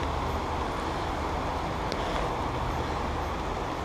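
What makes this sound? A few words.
ambient noise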